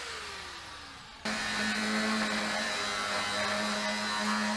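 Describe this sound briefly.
Electric angle grinder grinding into a steel piece clamped in a vise: a steady motor whine with the rasp of the abrasive disc on metal.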